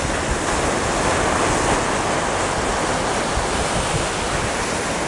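Ocean surf, with waves breaking and washing in as a steady rushing noise. Wind buffets the microphone, adding a low rumble.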